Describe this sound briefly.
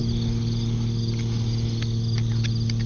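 A steady low hum with crickets chirping faintly, and a few faint clicks as a knife blade smears grease over the chamber mouths of a revolver cylinder.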